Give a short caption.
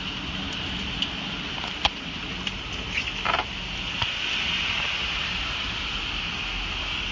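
Thunderstorm ambience: steady rain and wind hiss.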